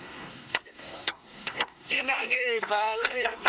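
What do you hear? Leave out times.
Fish being scaled with a blade on a metal tray.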